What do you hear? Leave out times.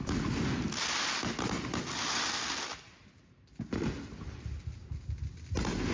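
Aerial fireworks bursting overhead in quick succession, sharp bangs with crackle.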